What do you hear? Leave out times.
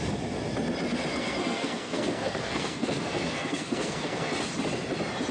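Freight train of container wagons passing at high speed over rail joints.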